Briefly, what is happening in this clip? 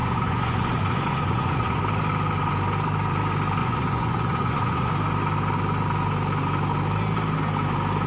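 Diesel engines of a JCB 3DX backhoe loader and a Sonalika DI 60 tractor running steadily.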